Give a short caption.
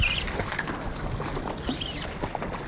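Lake water lapping and sloshing, with a hooked fish splashing at the surface on a taut fly line.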